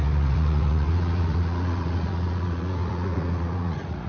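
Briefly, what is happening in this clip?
Heavy diesel engine of earth-moving machinery, running loud and low and rising and falling with load.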